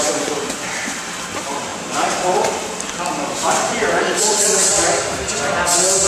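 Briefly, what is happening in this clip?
Indistinct voices talking in a large, echoing room.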